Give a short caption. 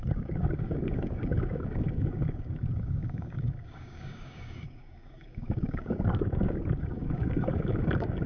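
Scuba diver breathing through a regulator underwater, heard through a camera housing.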